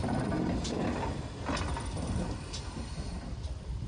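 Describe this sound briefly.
Train running on the rails.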